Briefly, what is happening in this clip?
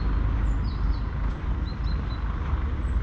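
Outdoor ambience: a steady low rumble with small birds chirping, many short high chirps scattered throughout.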